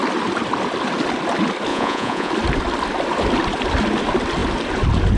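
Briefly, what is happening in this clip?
River current rushing and splashing around half-submerged logs: a steady, unbroken flow of water.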